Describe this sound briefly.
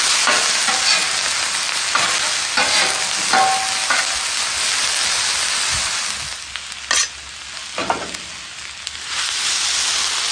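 Garlic, rice and chopped vegetables sizzling in oil on a hot flat-top griddle, a steady hiss, with metal spatulas scraping and tapping on the cooking surface again and again.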